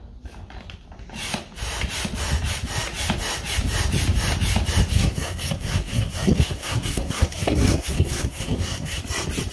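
The inflatable boat's supplied hand pump being worked up and down in a steady rhythm, each stroke a rushing, rubbing sound as air is forced through the hose into one of the boat's chambers. The pumping starts about a second in.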